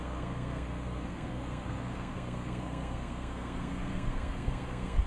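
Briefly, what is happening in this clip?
Steady hiss of rain over a flooded yard, with a low, steady mechanical hum underneath.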